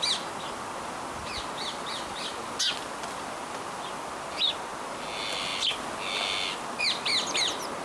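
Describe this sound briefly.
Wild birds calling and chirping, short scattered calls.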